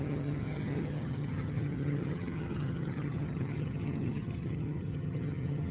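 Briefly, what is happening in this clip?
Off-road enduro motorcycles riding past on a dirt track, their engines revving up and down, several bikes overlapping.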